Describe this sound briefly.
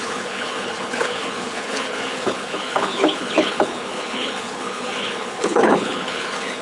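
Honey bees buzzing steadily around an opened hive, a colony stirred up during a nuc-to-hive transfer. A few short knocks break in.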